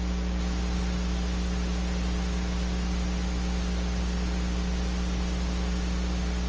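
Steady electrical mains hum with an even hiss over it, unchanging throughout.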